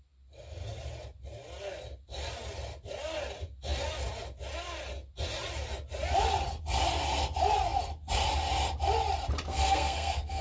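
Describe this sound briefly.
Hacksaw cutting through a chainsaw part clamped in a bench vise.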